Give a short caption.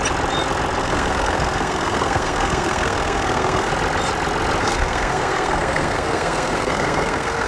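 Small vintage tractor engine running steadily under load as it pulls a mounted plough through the furrow.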